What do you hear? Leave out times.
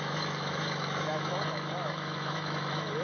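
Caterpillar RD4 crawler bulldozer's engine running steadily.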